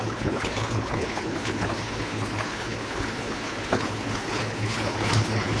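Leopard 45 catamaran's diesel engines running with a steady low drone as the boat motors along, over wind and water noise, with a couple of light knocks.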